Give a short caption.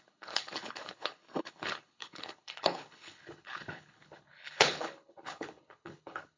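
Plastic vacuum-sealer bag crinkling and rustling as it is handled, in irregular crackles.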